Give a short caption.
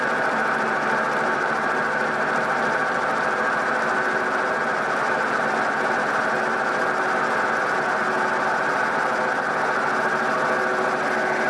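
Milling machine running in the highest gear of its low range, a large end mill cutting into a metal part with a steady drone of the cut and a constant whine from the gears.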